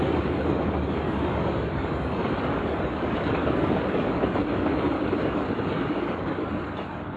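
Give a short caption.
Freight cars rolling past on a bridge.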